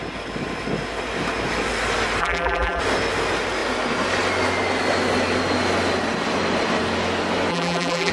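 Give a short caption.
VIA Rail passenger train passing close by.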